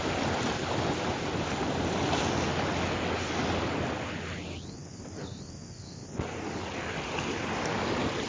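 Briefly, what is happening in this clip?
Ocean surf washing over a rocky reef, mixed with wind gusting across the microphone.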